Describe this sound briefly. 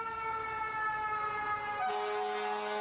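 Fire engine's mechanical siren winding up quickly.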